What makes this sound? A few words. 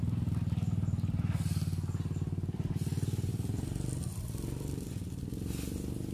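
engine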